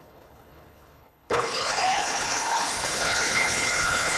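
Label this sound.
chop saw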